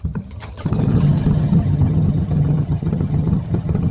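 Motorcycle engine running with a rapid, even exhaust beat, faint and uneven at first and then loud and steady from about a second in.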